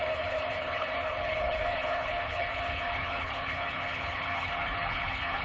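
A steady droning hum: several held tones over a low rumble and hiss, unchanging throughout.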